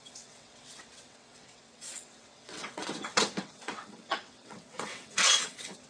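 A hand file scraping on steel in short strokes, with light metal clinks, starting about halfway in; the loudest stroke comes near the end. Weld spatter is being filed out of the inside of the part.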